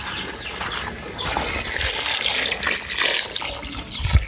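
Water being poured into a cooking pot of mangoes, a steady splashing pour that swells about one and a half seconds in.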